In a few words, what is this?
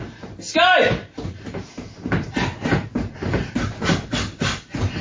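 punching dummy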